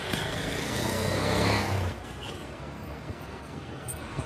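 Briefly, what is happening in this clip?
A car driving up and stopping.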